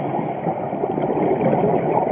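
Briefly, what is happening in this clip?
Underwater sound picked up through a diving camera's housing: a steady rush of water with scuba regulator exhaust bubbles gurgling, swelling in louder surges a couple of times early on, and a few small clicks.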